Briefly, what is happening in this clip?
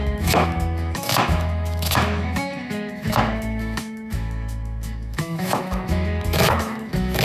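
Chef's knife cutting a peeled onion on a bamboo cutting board.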